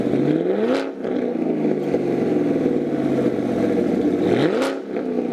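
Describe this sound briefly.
2016 Chevrolet Camaro SS's 6.2 L LT1 V8 through a Baq cat-back exhaust with its valves open, being revved in place: a series of sharp throttle blips, each rising quickly and falling back to idle.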